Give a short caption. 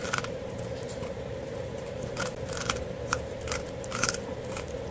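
Dachshund chewing on a green stick.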